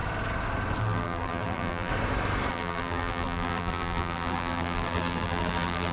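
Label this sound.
vehicle engine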